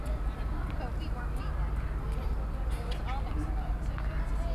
Austin, Texas State Capitol, Park
USA, Austin, Texas, Capitol, Birds, Children, binaural
Austin, TX, USA, 11 November, ~16:00